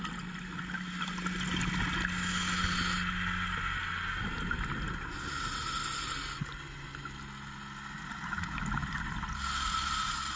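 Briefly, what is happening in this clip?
Scuba breathing heard from underwater.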